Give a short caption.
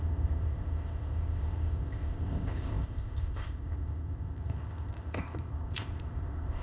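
Metal spoon scooping saucy spaghetti in a plastic food container and serving it onto a ceramic plate, with soft scraping and several sharp clinks of metal on the dishes.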